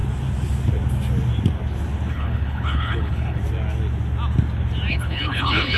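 Shouting voices across a soccer field, over a steady low rumble. There are brief high calls about three seconds in and a burst of several voices shouting near the end. A few short knocks are heard as well.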